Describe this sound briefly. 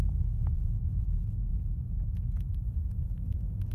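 Steady low rumble of a car driving, heard from inside the cabin, with scattered faint clicks.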